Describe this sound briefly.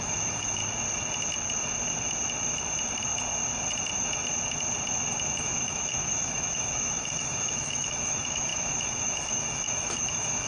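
Steady, high-pitched chorus of night insects trilling without a break.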